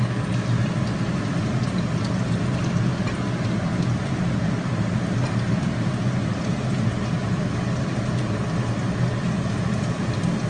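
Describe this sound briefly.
Chopped garlic sautéing in hot oil in a wok, a steady sizzle, over a steady low hum.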